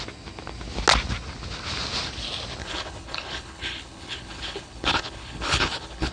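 Close-up handling noise of a phone camera against pillows and bedding: one sharp knock about half a second in, soft fabric rustling, then a few muffled bumps and rubs near the end.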